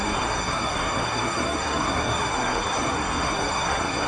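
Steady city traffic noise, an even hum with no single event standing out.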